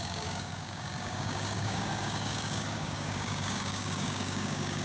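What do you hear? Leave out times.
David Brown 990 tractor's four-cylinder diesel engine running as the tractor is driven, with the engine speed rising and falling a few times.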